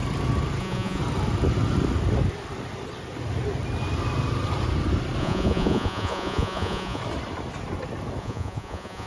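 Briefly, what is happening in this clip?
Vehicle engine running at a steady pitch while travelling through city traffic.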